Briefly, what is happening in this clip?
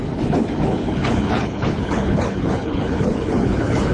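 Siemens Nexus electric suburban train running past close by along the platform: a steady rumble with the wheels clicking sharply and irregularly over the rail joints.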